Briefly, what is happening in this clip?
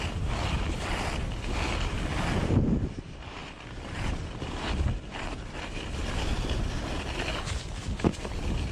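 Wind buffeting the action camera's microphone over the scraping hiss of snow blades sliding on packed snow.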